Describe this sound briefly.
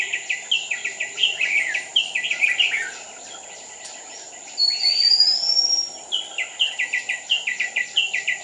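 Red-whiskered bulbul singing in several bouts with pauses between them: rising whistles and quick runs of short, repeated notes.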